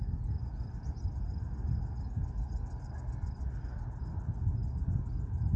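Crickets chirping in a steady, fast-pulsing trill, over a low uneven rumble.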